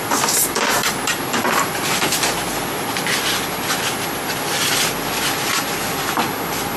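A quick run of plastic clicks and taps as a green circuit board is pressed and fitted onto a black plastic HP OfficeJet Pro 8100 printhead, the loudest about a second in. Two single clicks follow near the end over a steady faint hiss.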